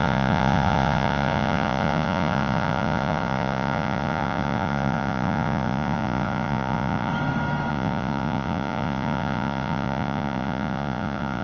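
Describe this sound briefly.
Farm tractor's diesel engine labouring in deep mud.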